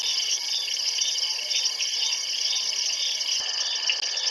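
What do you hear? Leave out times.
Night insect chorus, crickets among them.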